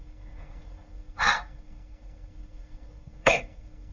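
A woman's voice giving two unvoiced letter sounds: a breathy /h/ about one and a half seconds in, then a short, sharp /k/ about three and a half seconds in.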